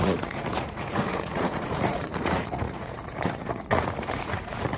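Clear plastic bag of yellow K'nex connectors crinkling as it is handled, the loose plastic pieces shifting inside it, with many small crackles and clicks.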